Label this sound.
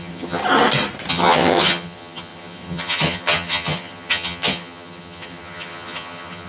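crow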